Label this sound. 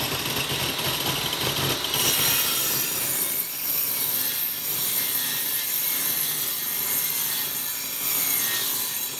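table saw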